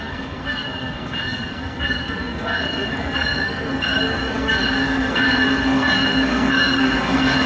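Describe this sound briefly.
Amtrak passenger train rolling along the platform inside an underground station: a low rumble with several steady high-pitched squealing tones from the wheels.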